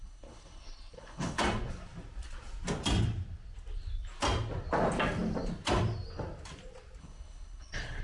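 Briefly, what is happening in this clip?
Formwork being stripped from a concrete slab: irregular knocks and hammer blows on the shuttering timber.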